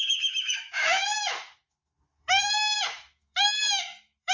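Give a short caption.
Cockatoo screeching loudly.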